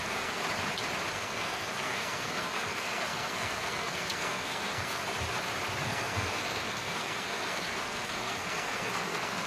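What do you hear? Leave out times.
A steady, even rushing noise throughout, with a few single sharp clicks from eating by hand.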